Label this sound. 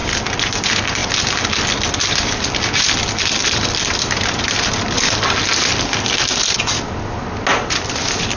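wrapping paper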